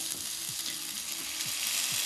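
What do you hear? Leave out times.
Cabbage-heavy okonomiyaki batter sizzling steadily on an electric hot plate as more spoonfuls are added.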